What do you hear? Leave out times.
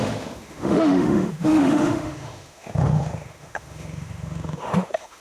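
Bengal tiger roaring and snarling in a string of rough bursts.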